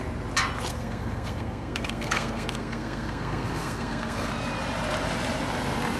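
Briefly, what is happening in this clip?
Steady low engine hum.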